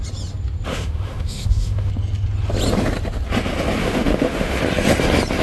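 Custom Axial Capra RC rock crawler's tyres scrabbling and crunching over rock and dry leaf litter as it climbs a steep face. A few faint clicks at first, then a scratchy rustle from about two seconds in that grows louder as the truck comes close.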